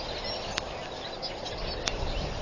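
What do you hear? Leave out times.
A chorus of many wild birds calling at once, a dense, continuous chatter of short calls and chirps.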